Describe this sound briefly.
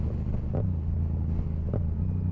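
Yamaha R7 engine running through a TOCE full-system exhaust at fairly steady revs. The pitch steps abruptly a few times.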